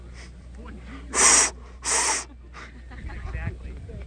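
Two short, loud breaths close to the microphone, about half a second apart, over a low steady rumble.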